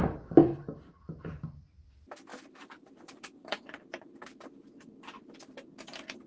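Wooden-bodied spokeshaves knocking against the wooden pegs of a wall rack as they are hung up, with a cluster of knocks in the first second or so. From about two seconds in, a low steady hum runs under a string of light clicks and taps.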